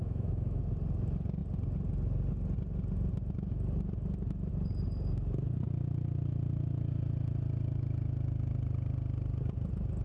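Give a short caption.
Exhaust of a fuel-injected Yamaha SR400's single-cylinder four-stroke engine through a tapered-cone slip-on muffler, running steadily.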